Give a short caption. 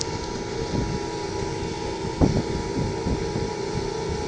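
Tractor engine running under load, driving a Schuitemaker Rapide self-loading forage wagon as it unloads grass: a steady droning hum.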